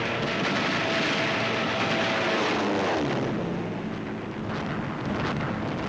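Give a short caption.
Dubbed battle soundtrack.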